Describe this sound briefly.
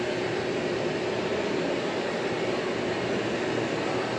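Steady, even rushing background noise of a large exhibit hall, like ventilation, with a faint low hum running under it.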